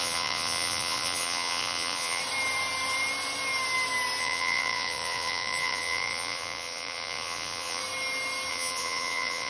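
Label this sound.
table saw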